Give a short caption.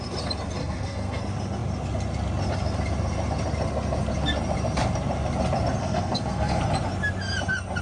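Crawler bulldozer's diesel engine running steadily under load as it pushes soil, a deep rumble with short high squeaks here and there from its tracks. The sound drops out abruptly for a moment a few times.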